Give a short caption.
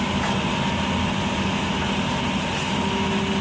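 Hitachi crawler excavator's diesel engine running steadily under work, with a steady whine over the engine note. Two sharp knocks.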